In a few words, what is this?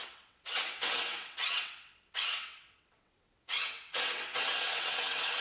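power drill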